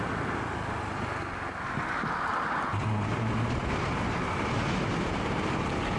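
Honda ADV150 scooter's single-cylinder engine running under wind rush on the rider's microphone while riding. The engine note comes up stronger and steady about two and a half seconds in.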